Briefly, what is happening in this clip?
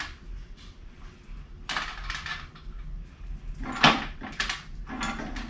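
Rustling and light clattering of a tangled string of wire fairy lights being handled and pulled apart.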